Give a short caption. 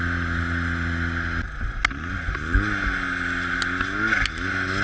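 Snowmobile engine running at speed under the rider, with a steady rush of track and wind noise.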